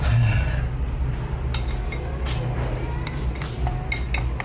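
Chopsticks stirring flour batter in a ceramic bowl, clinking against the bowl in a quick irregular run of light clinks, some ringing briefly.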